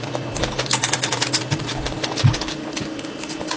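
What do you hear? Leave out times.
Close-up eating sounds of fried fish picked apart and eaten by hand: a string of short lip smacks, chewing clicks and crackles of crisp skin and small bones.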